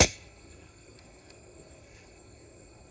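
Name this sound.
nail gun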